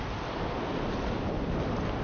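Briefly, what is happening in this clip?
Surf breaking and washing across a shallow reef flat, with water sloshing around wading legs and wind buffeting the microphone.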